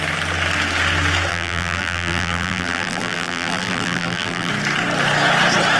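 Soft sustained keyboard chords that change to a new chord about halfway through, over a steady rushing hiss.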